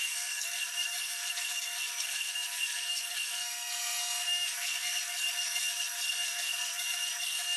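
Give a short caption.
Hydraulic forging press running, a faint steady machine whine, while its flat dies draw out a hot steel billet.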